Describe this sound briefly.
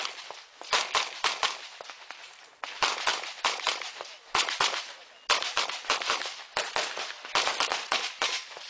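Pistol fire in a practical shooting stage.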